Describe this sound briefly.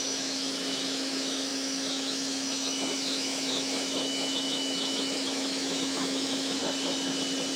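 Portland 1750 PSI electric pressure washer running steadily, its pump motor humming with a high whine over the hiss of the water jet blasting weathered, untreated wooden deck boards.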